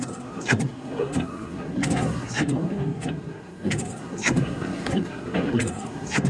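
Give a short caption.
Norfolk Southern freight train of gondola cars rolling past a grade crossing, its wheels clacking and knocking irregularly over the rail joints and crossing, heard from inside a car.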